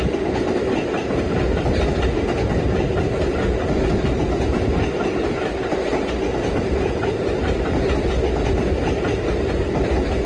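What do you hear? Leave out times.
JR Freight DF200 diesel-electric locomotive passing over a viaduct, hauling unpowered H100 railcars.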